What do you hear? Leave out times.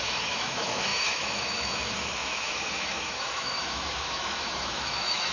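Commercial upright vacuum cleaner running steadily as it is pushed over carpet, with a thin high motor whine that comes and goes.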